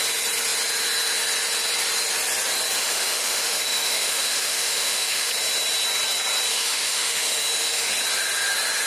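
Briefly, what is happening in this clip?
Three Bissell upright vacuums (a PowerLifter and two PowerForces) running together, their taped-together hoses sucking up a pile of small plastic debris: a steady motor drone with a thin high whine over it.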